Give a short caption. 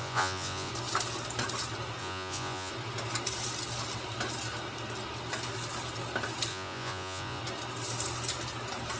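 Egg sizzling in hot oil in a nonstick frying pan as a spatula stirs and scrapes it, with frequent clicks and taps of the spatula against the pan, over a steady low hum.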